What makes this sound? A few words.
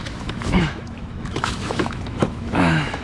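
boat motor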